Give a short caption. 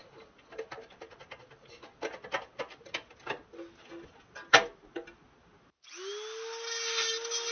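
Scattered light clicks and scrapes of a toy truck's steel wheel being worked on its rusty axle.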